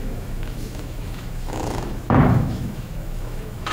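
A single heavy thud from a grand piano being moved and opened by hand, about two seconds in, followed by a short low ring-out through the instrument's body.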